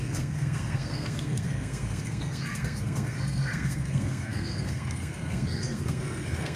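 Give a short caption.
Small birds chirping over and over.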